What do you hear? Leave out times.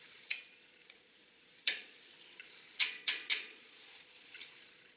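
Scattered sharp clicks and light taps of hand tools and brake parts being handled during work on a truck's front brakes.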